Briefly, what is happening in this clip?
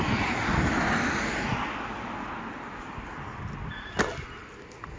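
Wind buffeting the microphone and rolling rumble while riding a Onewheel electric board along a street.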